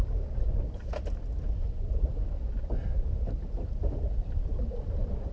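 Wind buffeting the microphone on a small fishing boat at sea, a steady low rumble, with a couple of light knocks about a second in and near three seconds.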